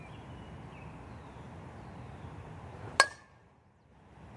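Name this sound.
baseball bat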